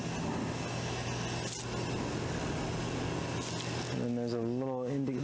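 AMADA BREVIS laser cutting machine running with a steady low hum while its cutting head is jogged down on the Z axis by hand control. A voice comes in over it during the last second and a half.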